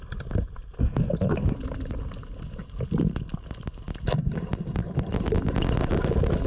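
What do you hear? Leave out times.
Underwater noise on a spearfishing dive: a low rumble of moving water with many scattered sharp clicks and knocks.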